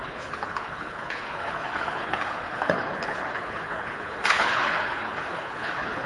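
Ice hockey play in an arena: sticks and puck clacking sharply now and then over the steady noise of the hall, with one loud crack that rings briefly about four seconds in.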